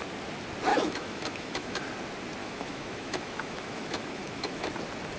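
Steady hiss of rain falling in the woods, with scattered sharp ticks of drops landing close by: a quick cluster about a second in, then single ticks every second or so.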